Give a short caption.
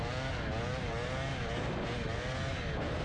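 Two-stroke 50cc moped engine with a Polini cylinder kit running hard under way.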